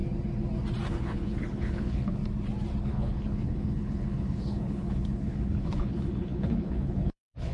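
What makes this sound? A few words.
car engine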